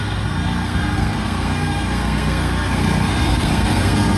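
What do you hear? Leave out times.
Altoz TSX561 stand-on tracked mower running with its blades cutting wet grass: a steady engine drone with a higher whine on top.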